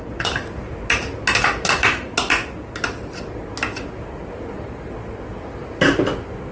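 Steel spoon scraping and tapping against a small plastic bowl to knock chopped mint out into a steel mixing bowl: a quick run of clicks and taps for about four seconds, then one more knock about five and a half seconds in.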